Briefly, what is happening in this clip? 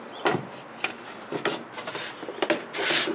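Plywood panel being handled and pressed down onto its frame: a run of wooden knocks and clicks.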